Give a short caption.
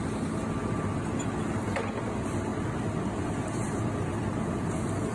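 Steady low hum of an idling vehicle engine.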